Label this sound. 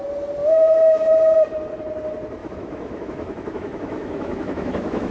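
steam train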